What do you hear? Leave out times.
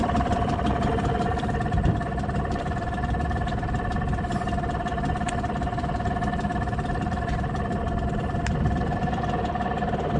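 A small fishing boat's motor running steadily at a constant pitch, over low wind and water rumble.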